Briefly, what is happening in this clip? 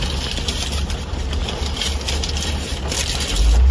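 Steady low rumble of a car's cabin, with a paper wrapper rustling and crinkling in short crackles.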